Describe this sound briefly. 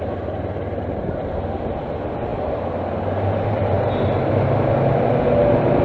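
Kawasaki Versys motorcycle engine running as the bike rides along, heard from the rider's seat over road and wind noise.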